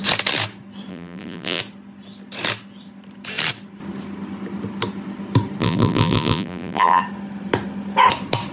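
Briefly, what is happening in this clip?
Rubber mallet tapping the cooling fan onto the rear shaft of a three-phase electric motor: a few separate knocks.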